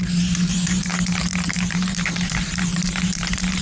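Aerosol spray-paint can being shaken, its mixing ball rattling in a steady run of sharp clicks about three or four a second.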